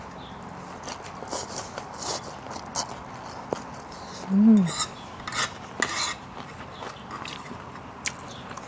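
Eating sounds at a shared plate of khanom jeen rice-noodle salad: utensils clinking against plate and bowl, with noodle slurping and mouth noises in short scattered strokes. About halfway through, a short hummed "mm" rises and falls in pitch, the loudest sound.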